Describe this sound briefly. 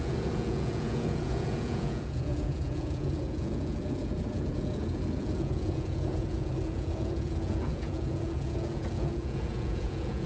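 GAZ-66 truck's V8 petrol engine running steadily under way, heard from inside the cab.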